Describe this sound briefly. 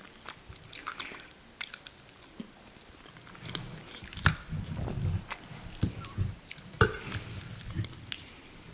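Chewing and mouth sounds of someone eating lasagna, mixed with many short sharp clicks of a metal fork scraping and tapping on the plate as pieces are cut.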